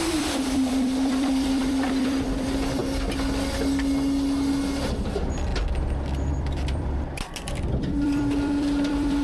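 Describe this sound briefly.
Heil Half/Pack Freedom garbage truck's hydraulic packer compacting construction debris in the hopper, with boards, pallet wood, cardboard and foam cracking and crunching.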